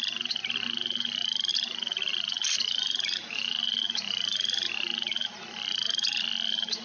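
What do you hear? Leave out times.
Frogs calling in a wetland.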